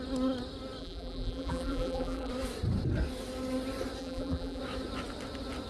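A colony of honeybees buzzing in a steady hum around the opened hive, with a single thump about three seconds in.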